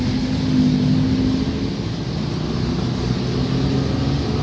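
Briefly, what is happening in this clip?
Road traffic: vehicle engines running past, with a steady engine hum throughout.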